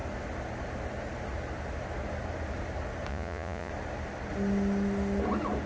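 Prusa XL 3D printer running its pre-print nozzle-cleaning and Z-axis routine: a steady low hum of its fans and motors. A brief, louder steady hum comes in near the end.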